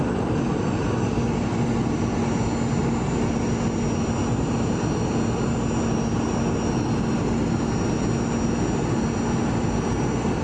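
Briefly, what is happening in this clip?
Cabin noise inside a Boeing 717 descending on approach: a steady roar of airflow and its two rear-mounted Rolls-Royce BR715 turbofans, with a steady low hum and a faint high whine that drifts slightly in pitch.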